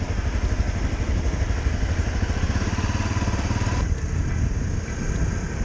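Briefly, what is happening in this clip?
Motorcycle engine running while riding, with its pitch rising and falling as the throttle opens and closes.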